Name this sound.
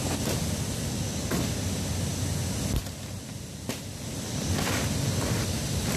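knocks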